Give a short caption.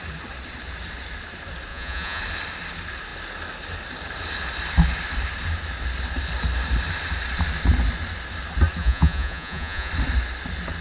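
Wind noise on a GoPro's microphone mounted on a Hobie 16 catamaran at the water's edge, with small waves washing against the hull.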